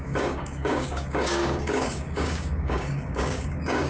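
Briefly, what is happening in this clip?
Steel spatula patting and pressing a thick wheat ada dosa on an iron tawa: about a dozen soft, dull taps at uneven intervals, over a low steady hum.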